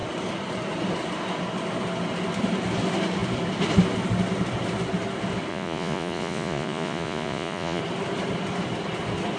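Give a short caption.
A Miami Metrorail car heard from inside while it runs along elevated track: steady wheel-on-rail running noise with a whine from the traction motors that slowly drifts in pitch. A few sharp clacks from the rails come through.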